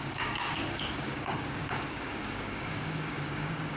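A spoon clinking and scraping against a plate of food, about five sharp clinks in the first two seconds, over a steady low hum.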